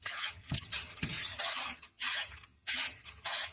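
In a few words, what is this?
spray bottle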